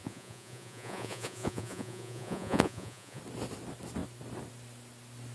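A steady low electrical hum, with a run of knocks and clanks from about half a second in until about four and a half seconds in. The loudest knock comes about two and a half seconds in.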